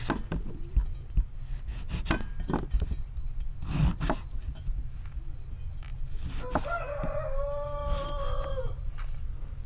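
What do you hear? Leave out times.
A knife cuts a lemon on a wooden chopping board, with a few sharp knocks of the blade on the board.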